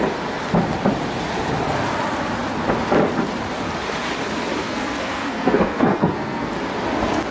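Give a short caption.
Aerial firework shells bursting at a distance: more than a dozen irregularly spaced bangs over a continuous hiss.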